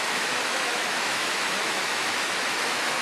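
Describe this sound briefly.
A steady, loud rushing hiss spread evenly from low to high pitches, without any change.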